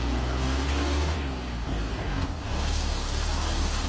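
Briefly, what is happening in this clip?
Old ZIL truck's engine running under the load of a bed full of wet sand, heard from inside the cab; its pitch rises and falls repeatedly as the throttle is worked.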